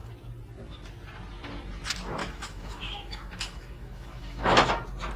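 Light, scattered clicks and taps of a metal sword guard and threaded rod being handled on a wooden workbench, with one louder short scrape about five seconds in. A faint steady low hum runs underneath.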